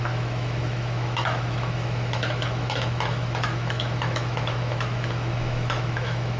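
Metal spoon clicking and scraping against a plastic measuring cup while thick pudding mixture is spooned out of it, a run of light, irregular clicks from about a second in until about five and a half seconds in. A steady low hum underneath.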